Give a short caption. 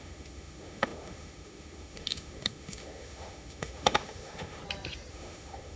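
Small plastic LEGO bricks and plates clicking as they are handled and pressed together: scattered faint clicks.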